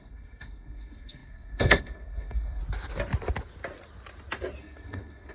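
Knocks and clunks of a travel trailer door being opened and shut, loudest a sharp knock about one and a half seconds in and a cluster about a second later, among scattered clicks and a low rumble of handling.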